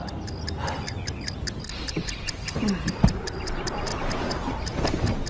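A clock ticking steadily and quickly, several ticks a second, with a few soft swishes of movement and one sharp knock about halfway through.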